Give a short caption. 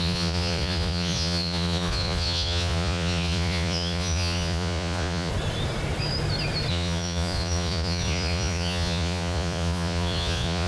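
Outdoor ambience of small birds chirping and twittering in quick, repeated short notes, over a low hum that comes and goes.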